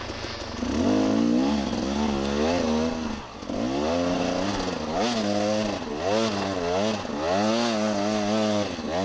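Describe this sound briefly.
Dirt bike engine being ridden off-road, revving up and down continuously.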